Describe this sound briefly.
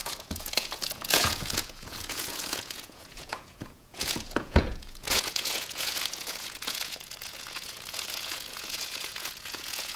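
Clear plastic shrink-wrap being torn and peeled off a cardboard product box by hand.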